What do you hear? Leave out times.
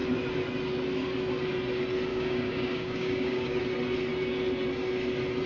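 Case IH 1620 Axial-Flow combine running while harvesting corn, its corn header taking in the rows: a loud, steady machine drone with a constant-pitch hum under it.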